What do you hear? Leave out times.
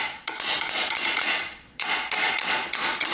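A hammer rapidly tapping a steel 7/8 combination wrench whose box end sits over the driveshaft on a water pump carrier, driving the carrier home into an outboard's lower unit.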